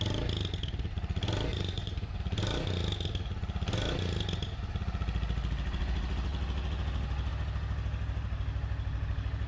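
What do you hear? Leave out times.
Honda CG 160's single-cylinder four-stroke engine running through an aftermarket G-Moto 'estralado' exhaust, blipped in about five short revs.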